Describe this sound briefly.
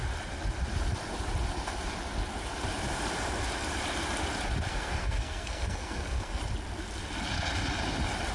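Small sea waves lapping and washing among rocks on a rocky shore at low tide.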